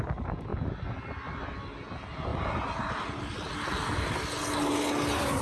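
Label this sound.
rally car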